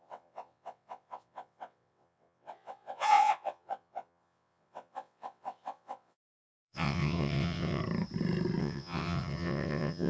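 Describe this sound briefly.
Fowl calling: a long stretch of dense, overlapping chatter.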